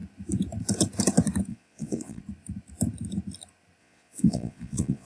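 Typing on a computer keyboard: quick runs of key clicks with short pauses between them, one near the middle and one near the end.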